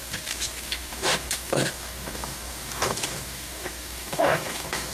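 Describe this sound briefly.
Trading-card boxes and foil-wrapped packs being handled on a table: scattered taps, clicks and crinkles, irregular and faint, over a faint steady hum.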